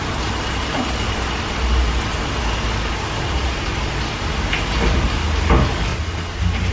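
Light taps and clicks of a spoon and pastry being handled on a kitchen worktop while filling is spooned onto puff pastry squares, the sharpest knock about five and a half seconds in, over a steady low hum and hiss.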